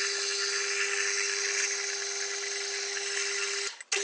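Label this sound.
milling machine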